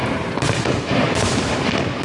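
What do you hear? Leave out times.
Aerial firework shells bursting in quick succession.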